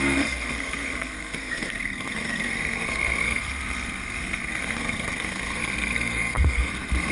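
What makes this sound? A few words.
dirt bike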